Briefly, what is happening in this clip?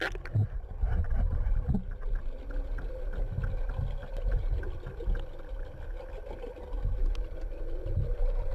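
Muffled underwater sound from a submerged camera: low rumbling water noise with irregular knocks, over a faint steady hum of a boat engine carried through the water.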